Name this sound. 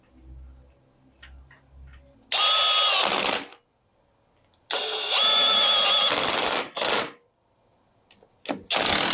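impact wrench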